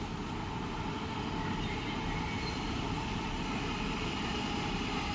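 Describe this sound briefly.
Electric S-Bahn train passing at a distance: a steady rolling rumble with a faint whine of several tones. Wind buffets the microphone.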